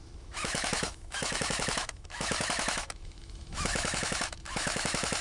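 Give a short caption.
Airsoft electric rifle firing in full-auto, seven short bursts of rapid shots with brief pauses between them.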